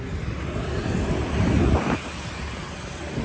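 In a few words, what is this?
road traffic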